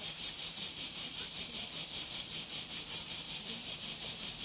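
Loud chorus of cicadas: a steady high-pitched buzz that pulses several times a second.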